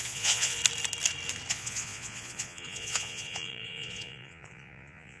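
Dry leaves crackling and sharp clicks and knocks as a rusted electric motor is lifted and turned over by hand, busiest in two spells about half a second in and again around two and a half seconds in. Faint steady high tones sound in the background during both spells.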